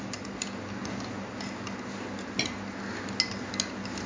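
A steel spoon stirs thick coconut milk in a glass tumbler. Its edge clinks against the glass now and then, in a few irregular sharp ticks.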